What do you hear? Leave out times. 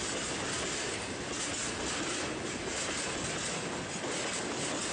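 Freight train of railway tank cars rolling past, the wheels clattering over the rail joints in a steady, loud rumble.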